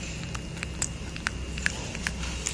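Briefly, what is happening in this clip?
Baby monkey sucking on its fingers: small, irregular wet clicks and smacks over a faint steady hiss.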